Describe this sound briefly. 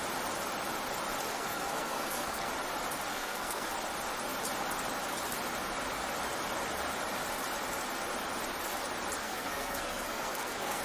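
Rain falling fast on wet pavement: a steady, dense hiss of drops splashing on the wet surface.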